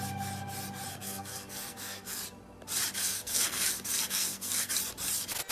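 Sandpaper on a curved hand-sanding pad rubbed back and forth over the edge of a cured epoxy-resin and wood panel, in quick strokes of about three a second. The strokes are faint at first and louder from about halfway.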